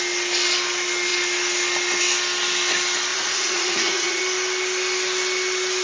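A small electric motor running steadily: a constant whine at one pitch over an even hiss.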